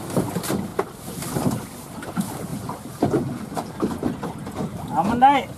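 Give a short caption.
Wind buffeting the microphone and choppy water slapping against a small boat's hull, in uneven gusts and splashes.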